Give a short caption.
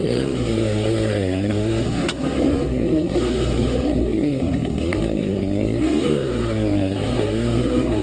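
Off-road motorcycle engine revving up and down over and over as the rider speeds up and slows for the turns, heard from the rider's helmet.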